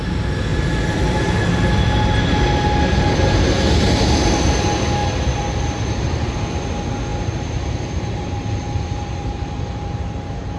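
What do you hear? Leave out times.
Amtrak Pacific Surfliner passenger train rolling past along the platform track.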